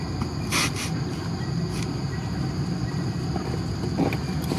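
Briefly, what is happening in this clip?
Steady, high-pitched drone of insects in the forest, holding an even pitch throughout.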